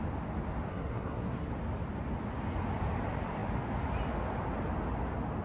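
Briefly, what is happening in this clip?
Rumble of an NS-04 metro train approaching through the tunnel, growing steadily louder as it nears the platform, over a steady low hum.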